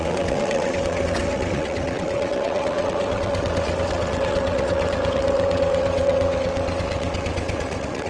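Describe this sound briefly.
Massey Ferguson 135 tractor engine running steadily under load, driving a sugarcane crusher through its shaft, with a steady whine over the engine's low note.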